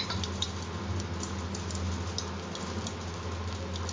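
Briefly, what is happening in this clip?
Cooking oil heating in a metal pan, sizzling with scattered small crackles and pops.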